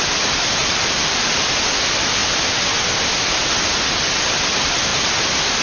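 Television static: the steady, even hiss of an untuned analogue TV's snow.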